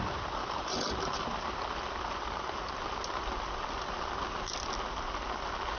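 Steady rain hiss, with a few sharp clicks and knocks right at the start and about half a second in, and one sharp click near the end, from handling a caught giant river prawn and metal pliers while unhooking it.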